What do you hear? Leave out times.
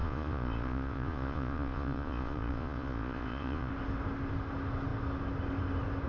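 Personal watercraft (jet ski) engine running steadily, a constant hum held at one pitch over a broad, even rush of noise.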